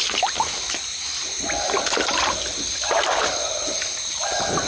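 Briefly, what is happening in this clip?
Water sloshing and splashing.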